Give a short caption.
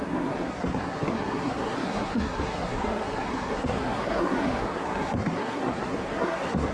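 Rushing whitewater of river rapids around a canoe, with wind on the microphone.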